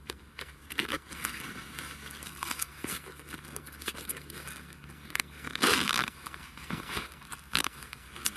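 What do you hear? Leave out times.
Fabric rustling and small clicks of hiking boot laces being tied and a trouser leg pulled down and adjusted over the boot.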